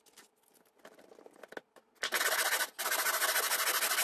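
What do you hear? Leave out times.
Wooden block rubbed back and forth by hand across a sheet of sandpaper on a flat board: a rasping scrape in long stretches, with short pauses and small knocks between them.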